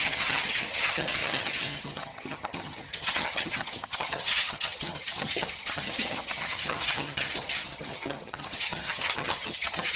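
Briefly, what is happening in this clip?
A dog scrambling about on a hard floor, its claws making a fast, uneven clatter of clicks and scrapes, while a broom knocks and scrapes along the floor near it.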